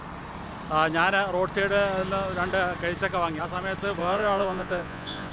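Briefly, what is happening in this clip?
A man talking over steady road traffic noise, with vehicles passing on a nearby road.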